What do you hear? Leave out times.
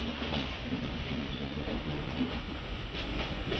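Express passenger train running, heard from an open coach doorway: a steady rumble with the wheels clicking irregularly over rail joints.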